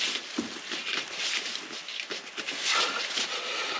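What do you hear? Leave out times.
Gloved hands rubbing and scraping against a new spin-on oil filter as it is turned onto the engine by hand, in a run of small irregular scrapes and knocks.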